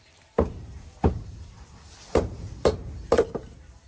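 Six sharp striking blows at uneven intervals, each a hard knock with a dull thud beneath it, the last few coming close together.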